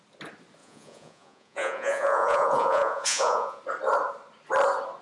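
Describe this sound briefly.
Puppy barking during play.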